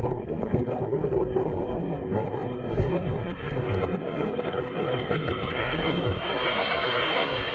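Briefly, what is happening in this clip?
Twin-engine jet airliner taking off and climbing away, its jet engines at takeoff thrust.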